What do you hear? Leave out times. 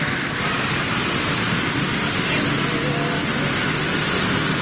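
Busy city street ambience.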